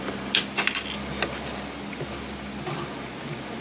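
Light clicks and ticks of handling at a rotary fly-tying vise, a few in the first second and a half, over a faint steady hum.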